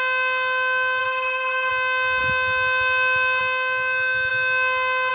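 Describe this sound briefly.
Outdoor civil-defence warning siren sounding a steady tone at one fixed pitch, rich in overtones, as in a weekly siren test.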